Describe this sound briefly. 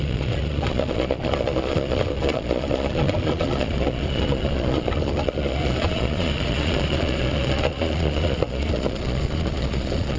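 Rally-prepared Vauxhall Nova 1.4 SR running on motorbike carburettors, driving on loose gravel: the engine note changes pitch over a constant rush of tyres and gravel, with a few sharp stone clicks against the car.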